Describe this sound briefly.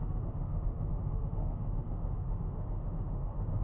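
Car driving at speed: a steady low rumble of engine and tyre/road noise, with little high-pitched sound in it.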